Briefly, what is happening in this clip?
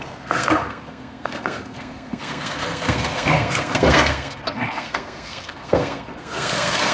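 A steel square-tube scale platform being shifted and tipped up on edge off sawhorses.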